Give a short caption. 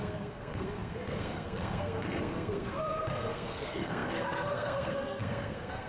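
A basketball dribbled and bouncing on a hardwood court during a game in a large indoor gym, with short impacts throughout, mixed with players' voices calling out on the court.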